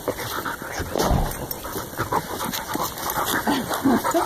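A German shorthaired pointer puppy and a shepherd-mix dog play-fighting: short dog breaths and grunts over scuffling, with one sharp knock a little over half a second in.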